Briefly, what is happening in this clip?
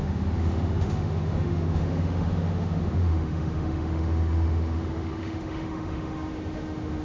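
Alexander Dennis Enviro400 double-decker bus heard from inside the lower deck, its diesel engine and drivetrain droning.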